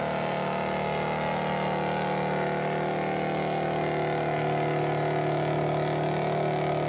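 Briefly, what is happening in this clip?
Engine of a full-size crew-cab 4x4 pickup revving up and held at high revs as the truck churns in deep mud with its wheels spinning.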